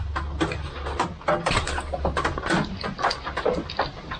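Scattered small metal clicks and knocks as a tool works the retaining nut of a carburetor float bowl and gloved hands turn the bowl free on a Briggs & Stratton Vanguard 6 HP engine.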